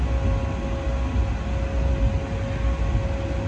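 Schoma maintenance locomotive running as it moves slowly along the track: a steady low rumble with a steady whine above it.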